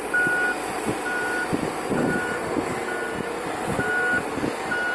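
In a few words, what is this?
reversing alarm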